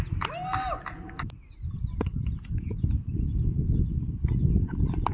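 Low, rumbling wind noise buffeting an outdoor microphone, with one short shout from a spectator about half a second in and a few faint clicks.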